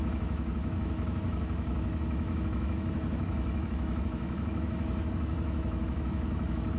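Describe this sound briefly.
ATV engine idling steadily, its pitch holding level throughout.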